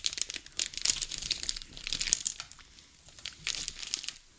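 Plastic candy pouch crinkling and tearing as it is handled and opened, a quick run of sharp crackles.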